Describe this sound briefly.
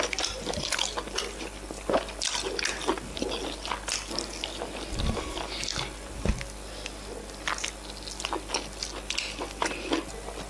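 Close-miked eating sounds: wet chewing, lip-smacking and occasional crunching as efo riro with meat and semolina fufu is eaten by hand, with many short sharp smacks at irregular intervals.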